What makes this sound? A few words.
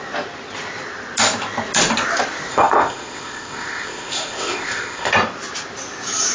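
gas lighter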